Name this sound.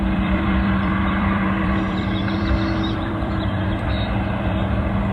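diesel engine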